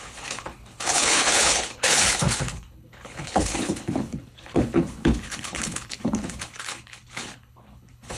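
Paper and plastic wrapping crinkling as a pair of sneakers is handled, loudest between about a half and two and a half seconds in, followed by a run of short knocks and rustles as the shoes are set down on their box.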